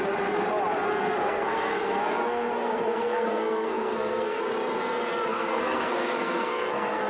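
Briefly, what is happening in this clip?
A pack of micro modified dirt race cars running at racing speed on the oval. Several engines overlap, their pitch rising and falling in waves as the cars go down the straights and back off into the turns.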